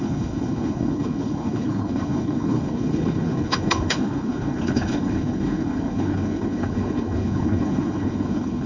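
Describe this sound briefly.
Steel spatula striking a flat iron griddle.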